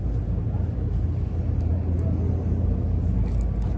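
Steady low hum of air conditioning in a tent, with a few faint light clicks.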